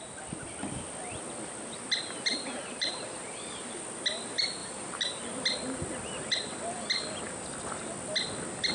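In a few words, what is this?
kingbird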